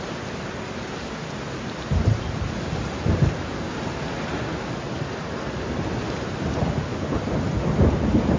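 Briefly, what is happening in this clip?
Steady rain falling, with low rolls of thunder several times.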